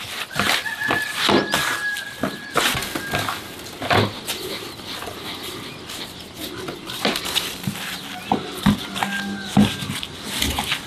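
Knife cutting raw meat on a wooden cutting board: irregular knocks and taps, the sharpest about one and a half seconds in.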